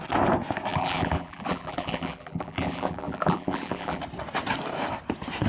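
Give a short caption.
Cardboard gift box being opened and its clear plastic window film handled.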